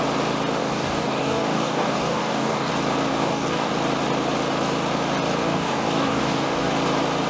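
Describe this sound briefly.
Woodland Mills HM126 portable bandsaw mill running, its gas engine holding a steady note under load as the band blade is pushed through a yellow pine timber.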